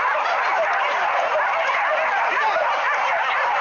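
A pack of village hunting dogs barking and yelping all at once in a dense, unbroken chorus.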